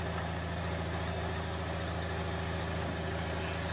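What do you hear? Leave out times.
Cummins 220 diesel engine of a Lima Model 65-T cable dragline running steadily under load as the bucket drags through a log pond.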